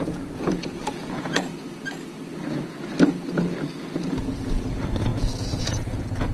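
Irregular knocks and rattles of a plastic lawn spreader as it is grabbed from the curb and wheeled across pavement.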